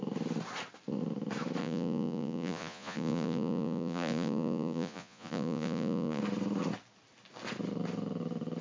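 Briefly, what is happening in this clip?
Small dog growling over and over, about ten long growls, each lasting a breath with short gaps between.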